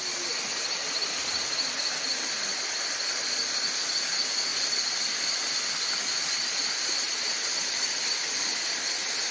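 A steady chorus of crickets: a continuous high-pitched trill over an even hiss.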